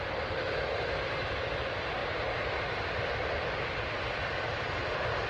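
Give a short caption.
Cessna Citation X's twin Rolls-Royce AE 3007C turbofan engines on final approach with the landing gear down: a steady loud jet roar.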